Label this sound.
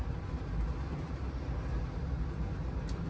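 vehicle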